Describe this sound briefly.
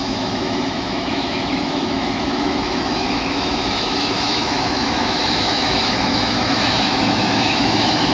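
Twin-engine wide-body jet airliner's turbofan engines running at taxi power as the plane moves along the runway.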